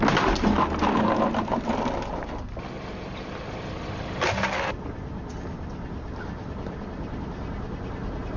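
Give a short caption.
A car tyre rolling onto a plastic toy road roller, the plastic cracking and crunching in several loud bursts over the steady low running of the car's engine.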